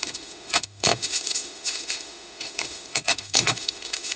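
Hand punch cutting small washers out of thin PTFE sheet: a few sharp clicks, two about a second in and three more in quick succession near three seconds in.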